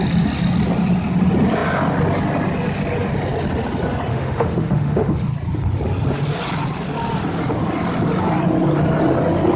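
Motorcycle engine running steadily at low road speed, heard from the rider's own bike in street traffic.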